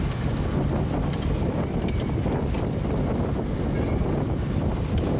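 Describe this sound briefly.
Steady wind buffeting the microphone, over the road and engine noise of a moving vehicle.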